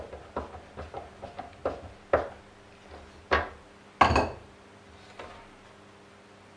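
Small clicks of a screwdriver turning the screws that hold a plastic handle on a hand saw, then a few louder knocks as the screwdriver is laid down on the wooden bench and the steel saw is handled. The loudest knock, about four seconds in, has a short ring.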